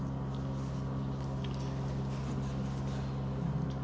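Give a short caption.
Steady low machine hum, unchanging throughout, with a few faint soft clicks.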